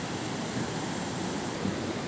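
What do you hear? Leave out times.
Steady rush of water from a rocky forest stream spilling over boulders in a small cascade.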